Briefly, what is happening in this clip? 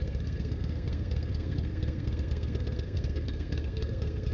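Honda GL650 V-twin motorcycle engine idling steadily.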